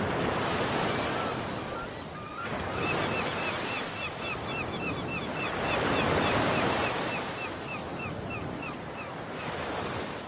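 Outdoor rushing noise, rising and falling in waves, with a small bird chirping in quick repeated notes, about three a second, from about two and a half seconds in until near the end.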